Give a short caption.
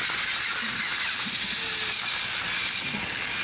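Battery-powered TrackMaster toy trains running on plastic track: a steady high motor whir with rattling and clicking of wheels and cars.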